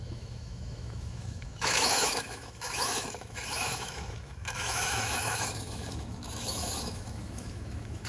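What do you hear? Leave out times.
Electric RC basher truck with a brushless motor driving hard over loose dirt.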